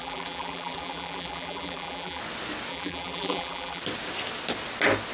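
Scissors cutting through fabric: a series of short snips and clicks, faint in the first half and louder in the second, the loudest about five seconds in.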